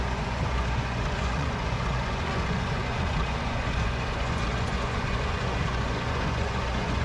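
Case 830 tractor engine running steadily while pulling a New Idea small square baler that is baling hay.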